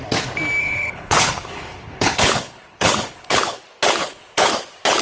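A shot timer's start beep, one short high tone about half a second in. It is followed by a string of about eight pistol shots, fired roughly half a second apart.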